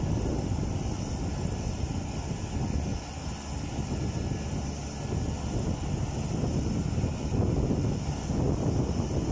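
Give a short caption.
Cessna 208B Grand Caravan's PT6A turboprop running at low power on the ground, a steady turbine whine over propeller drone.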